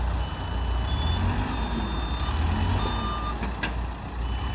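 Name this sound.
reversing alarm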